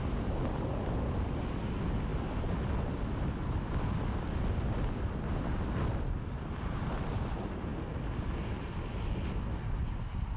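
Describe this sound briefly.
Wind rushing over the microphone of a camera on a moving motorcycle.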